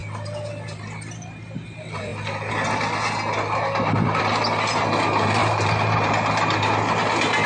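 Loaded dump truck driving slowly on a dirt road, engine running and body rattling and clattering, growing louder from about two and a half seconds in as the truck comes closer.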